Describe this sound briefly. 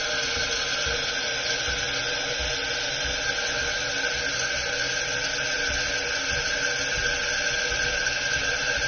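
Toilet fill valve in a Kohler Cimarron tank running as the tank refills: a steady rush of water with faint whistling tones.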